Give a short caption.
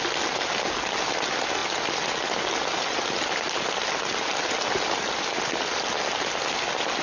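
Steady rain falling, an even hiss with many fine drop ticks scattered through it.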